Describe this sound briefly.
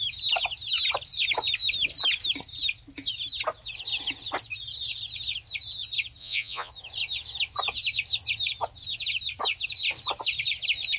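A brood of young chicks peeping without pause, a dense stream of short, high, falling peeps, with brief low clucks from an adult chicken scattered among them.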